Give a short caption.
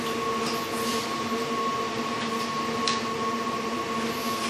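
A steady machine hum with a few faint short clicks.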